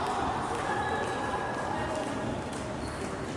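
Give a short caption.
Skipping ropes slapping a wooden floor and feet landing in quick, uneven clicks and thuds from several people jumping at once, with voices chattering in the background.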